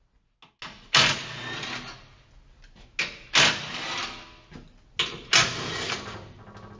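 Cordless ratchet running in about five short bursts, each starting sharply and lasting a second or less, undoing 13 mm bolts on a car's under panel.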